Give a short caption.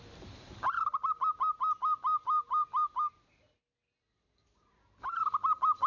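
Local-strain zebra dove (perkutut) singing loudly.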